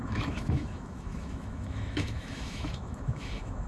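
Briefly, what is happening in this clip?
Fillet knife cutting yellowtail fillet down to the skin and scraping along the skin on a plastic table, with sharp knocks and clicks of the blade and the fish against the tabletop.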